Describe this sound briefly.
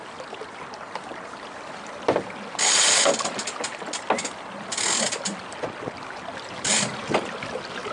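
Sailboat deck hardware ratcheting, the clicking pawls of a winch or ratchet block as lines are worked.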